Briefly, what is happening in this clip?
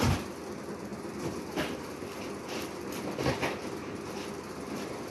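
A few short, scattered knocks and thumps over a low steady background.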